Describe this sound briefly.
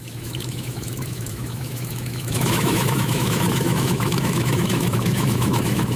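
Maytag top-load washing machine.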